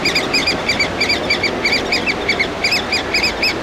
Lesser-spotted woodpeckers nest. Young chicks in Silver birch nest. Crows. Sea background. Rode NT4
Umeå Municipality, Sweden, June 2011